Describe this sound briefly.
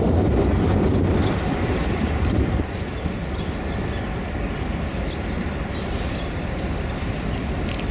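Wind gusting across the microphone.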